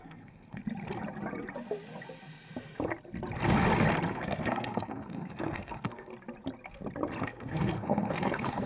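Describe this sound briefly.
A scuba diver breathing through a regulator underwater.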